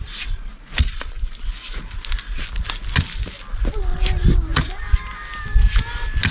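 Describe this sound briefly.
Pickaxe striking stony soil.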